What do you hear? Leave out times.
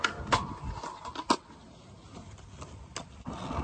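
Skateboard rolling across concrete, with several sharp clacks.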